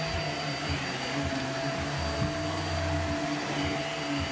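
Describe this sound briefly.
Corded upright vacuum cleaner running steadily on carpet: a constant motor whine over a rushing of air.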